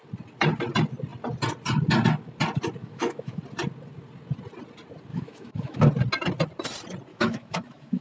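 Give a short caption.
Irregular metal clanks and knocks from a steel bar being handled and clamped in a bench vise, over a low steady background rumble.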